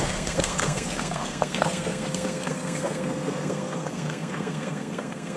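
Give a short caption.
Retriever splashing through shallow marsh water, faint and even.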